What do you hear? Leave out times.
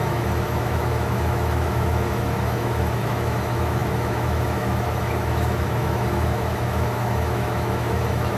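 Steady low mechanical hum of a running motor or appliance, unchanging throughout.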